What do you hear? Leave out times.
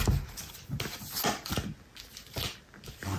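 Tarot cards being shuffled and handled: a soft rustle of cards in the hands.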